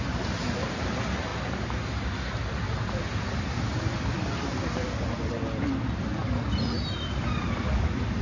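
Sea surf washing steadily on a beach, with wind rumbling on the microphone.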